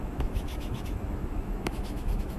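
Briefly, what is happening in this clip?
A stylus writing on a tablet.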